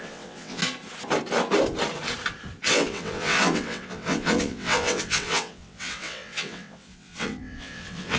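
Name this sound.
rubbing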